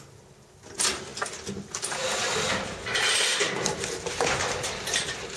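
Rough scraping and rasping with repeated knocks, starting about half a second in: a white tiger clawing at and tugging on a wooden log hung from a rope.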